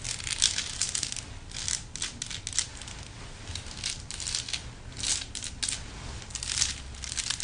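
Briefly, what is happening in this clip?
A crown handled and scratched close to the microphone as an ASMR trigger: a continuous crackly, crinkly rustle in uneven bursts, full of small clicks.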